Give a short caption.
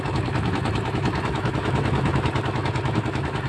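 A fishing boat's engine running steadily, heard from on board as a loud, fast, even chugging beat.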